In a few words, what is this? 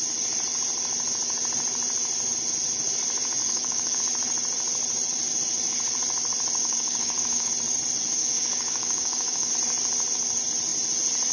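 sewing machine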